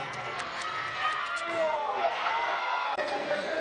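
A handball bouncing on an indoor court floor amid players' shoes squeaking and voices calling out, all echoing in a large sports hall. One sharp thump comes a little after three seconds.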